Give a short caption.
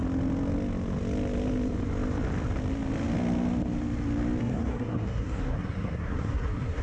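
Dirt bike engine running under way, its revs rising and falling as the rider rides the track, with steady wind rumble on a helmet-mounted camera's microphone.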